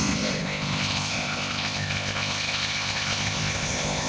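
Swaraj 855 tractor's three-cylinder diesel engine running under load while the tractor holds a wheelie on its rear wheels. The engine speed sags in the first second or two, then climbs again a little past three seconds in.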